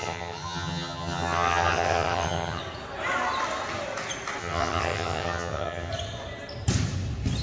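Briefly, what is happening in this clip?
Volleyball rally in a large gymnasium.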